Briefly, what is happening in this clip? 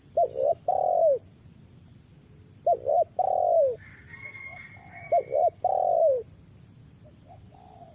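Spotted dove cooing over and over.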